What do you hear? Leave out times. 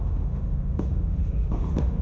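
Tennis rally.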